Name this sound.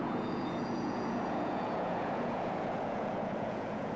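aircraft engine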